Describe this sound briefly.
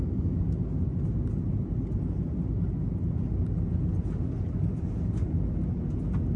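Cabin noise of an Airbus A321neo with Pratt & Whitney PW1100G geared turbofans at takeoff thrust, heard from inside the cabin as the jet lifts off and climbs out: a steady low rumble of engines and airflow. The uploader takes it to be full TOGA thrust.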